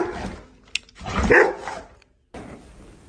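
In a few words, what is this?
dog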